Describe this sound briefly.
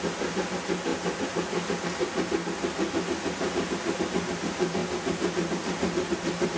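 A rushing stream, with the exhaust beats of an approaching narrow-gauge steam locomotive hauling a goods train rising over it.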